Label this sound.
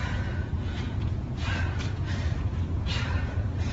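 breathing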